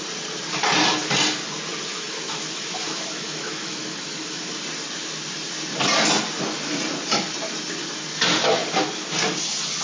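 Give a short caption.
Dishes and cutlery clinking and clattering as they are washed by hand in a stainless steel sink.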